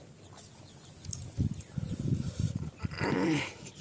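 An animal calls once, a short cry falling in pitch about three seconds in, after a run of low, rough sounds.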